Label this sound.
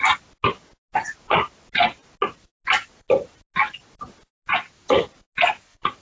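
footsteps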